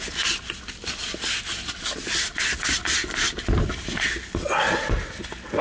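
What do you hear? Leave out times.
Wet cleaning wipe rubbing over the plastic casing of a DeWalt 12V cordless drill, with scattered small clicks and a couple of dull knocks as the tool is handled.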